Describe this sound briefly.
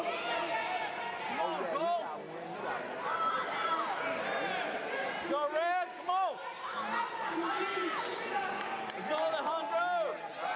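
Boxing crowd shouting and talking over one another, many voices at once and none standing out.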